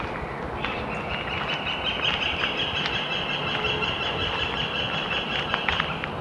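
A small bird's long, even trill, high-pitched, starting about half a second in and running for about five seconds before it stops. Faint footsteps on a dirt path tick underneath.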